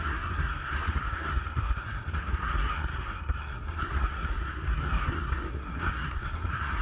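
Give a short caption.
Steady wind buffeting and road rumble from a vehicle travelling at speed along the road, heavy in the low end, with engine and tyre noise under the wind rush.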